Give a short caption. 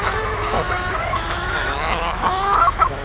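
A flock of chickens clucking as they forage, with many short calls overlapping over a low steady rumble.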